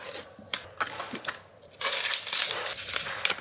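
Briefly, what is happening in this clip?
Foil and paper packaging crinkling and rustling as cream cheese and a seasoning packet are emptied into a steel bowl.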